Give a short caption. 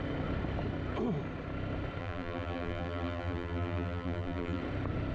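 A vehicle travelling steadily along a road: a constant engine drone with road noise.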